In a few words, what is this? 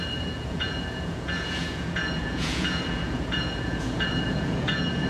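crossing bell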